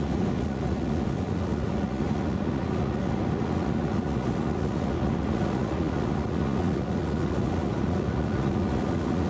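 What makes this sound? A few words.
car interior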